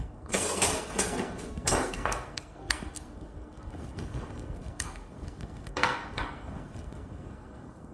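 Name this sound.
kitchen utensils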